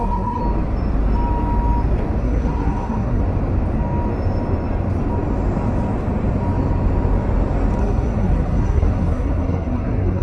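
Busy city-street traffic and crowd noise, a steady low rumble of engines and passing people, with a faint tone beeping on and off about once every second and a bit.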